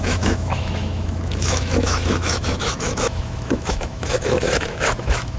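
Fillet knife sawing through bull shark meat along the cartilage backbone in quick, repeated strokes.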